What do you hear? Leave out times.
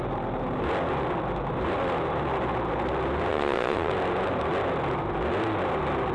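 Motorcycle engine running at speed on a track, loud and close, its pitch rising and falling with the throttle, with wind rushing over a bike-mounted camera.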